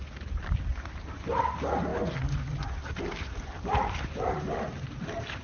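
Dogs at play giving short yips and barks, in groups a little under one and a half seconds in, around three and a half to four and a half seconds in, and again near the end.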